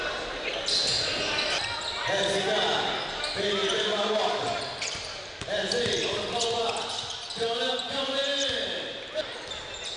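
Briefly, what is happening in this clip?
Live game sound in a gymnasium: a basketball bouncing on the hardwood court amid voices from players and spectators, carrying through the large hall.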